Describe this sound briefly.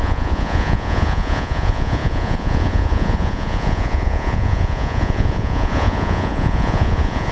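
Motorcycle riding through road traffic, heard from a camera mounted on the bike: a steady, loud rumble of engine and wind.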